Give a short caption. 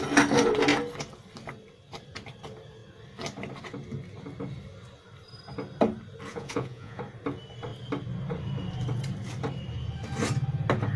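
Metal ladle stirring thick oats pongal in a pan: scattered clicks and knocks of the spoon against the pan and wet squelching.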